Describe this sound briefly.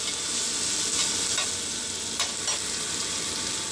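Tomato and green onion sizzling steadily in hot oil in a pan as they are sautéed, with a dozen or so sharp clicks of a utensil against the pan as they are stirred.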